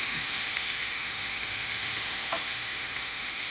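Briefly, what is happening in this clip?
Skinless chicken breasts sizzling steadily in melted butter in a skillet as they brown, with an occasional small pop.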